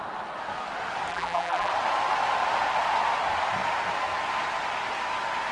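A large audience applauding, swelling over the first couple of seconds and then holding steady, with a faint steady tone under it.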